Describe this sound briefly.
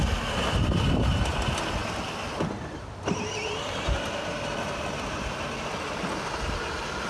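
Battery-powered Corvette ride-on toy car running, its small electric motor whirring and plastic wheels rolling on asphalt.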